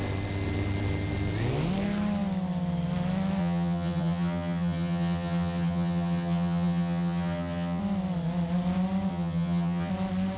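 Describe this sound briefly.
Multirotor drone's electric motors and propellers spinning up with a low hum.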